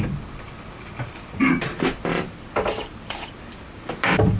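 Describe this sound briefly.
Irregular metal clanks and knocks from steel parts and a small steel machine vise being handled and tightened with an adjustable wrench.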